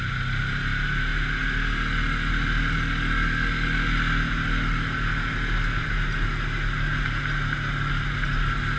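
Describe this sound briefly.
A motorboat's engine running steadily.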